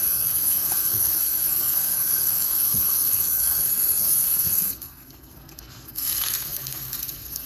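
A steady hiss that cuts off abruptly about five seconds in, followed a second later by a short noisy burst.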